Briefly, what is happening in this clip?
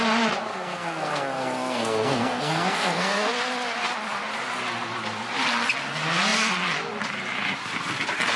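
Rally cars driving a special stage at speed, engines revving hard, the pitch climbing and dropping again and again with gear changes and lifts off the throttle.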